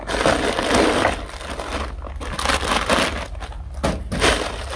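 Packing material crumpling and rustling as hands dig through a parcel to pull an object out, in several bouts about a second long with short pauses between.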